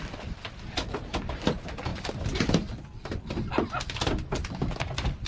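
Wind rumble on the microphone with many scattered knocks and slaps against a boat deck, and a few short yelps.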